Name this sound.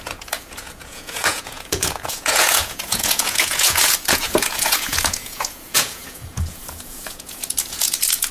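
card pack wrapper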